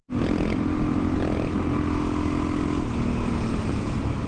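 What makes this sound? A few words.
motorcycle engine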